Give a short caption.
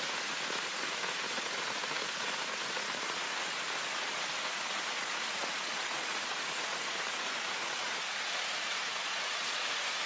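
Heavy rain falling steadily on a tent, an even hiss of drops with no thunder.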